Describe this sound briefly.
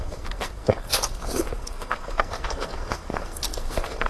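A person slurping and chewing a mouthful of noodles: a dense, irregular run of wet mouth clicks and short sucking noises.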